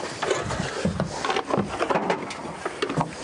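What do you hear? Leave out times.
Irregular knocking and clattering of hard objects being handled and moved about.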